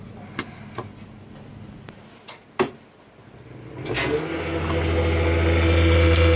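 A few light clicks and one sharp click, then about four seconds in the lift motor on the test rig, driven by an Otis OVF20 lift drive under test and commanded to run down, starts up and ramps to a steady hum with a higher whine.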